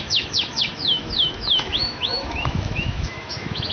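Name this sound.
bird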